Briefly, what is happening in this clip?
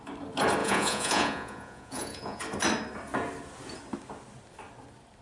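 Steel steering spindle, hub, bushings and pin clinking and knocking as they are handled and fitted together into the steering bracket. Scattered light metal clicks.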